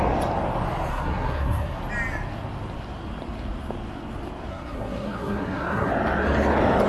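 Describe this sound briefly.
Outdoor street ambience.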